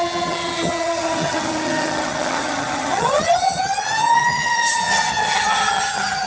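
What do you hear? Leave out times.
Fire engine siren.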